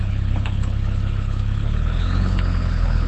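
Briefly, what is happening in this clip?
Engine running steadily as a Land Rover Discovery is loaded up the ramps onto a car trailer.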